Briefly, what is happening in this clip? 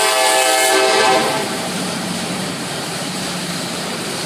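Diesel freight locomotive horn.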